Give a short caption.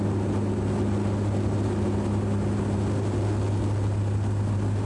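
Turboprop engines and propellers of a DHC-8 Q400 heard from inside the cabin beside the propeller.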